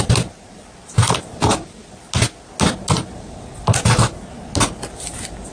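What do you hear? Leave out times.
Buttons of a small plastic pocket calculator being pressed.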